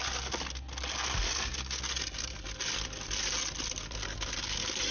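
Crinkling and crumpling of a silver printed plastic accessories bag as it is handled and opened by hand.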